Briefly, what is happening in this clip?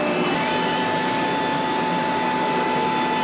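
CNC router spindle milling a circular pocket into oak: a steady machine whine with a rush of air behind it.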